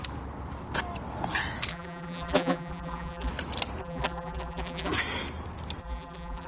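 Stronghold Atlas caravan wheel clamp being handled for unlocking: irregular sharp metallic clicks, keys jangling and a few short scrapes as the key is fitted to its lock.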